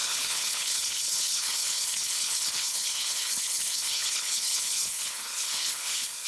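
A handheld steam cleaner jets steam through its horsehair brush nozzle onto the floor, making a steady, loud hiss. A little before the end the hiss breaks off briefly a few times.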